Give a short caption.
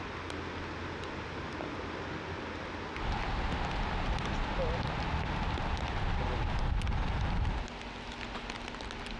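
Rain falling steadily, a patter with many separate drops ticking on a canopy.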